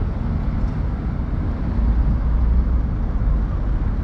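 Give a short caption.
Street traffic.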